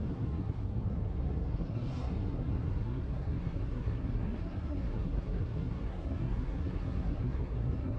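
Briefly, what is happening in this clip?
Wind rushing over the microphone at riding speed on a Kawasaki Z650 motorcycle, with its 649 cc parallel-twin engine running steadily underneath.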